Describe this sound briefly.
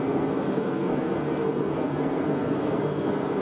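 Steady machinery hum of a ship, heard from the deck of an LPG carrier, with several low tones that hold without change; a man's voice talks over it in short stretches.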